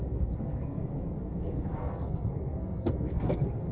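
Steady low rumble of a lorry's engine and tyres on the road, heard from inside the cab, with two sharp clicks about three seconds in.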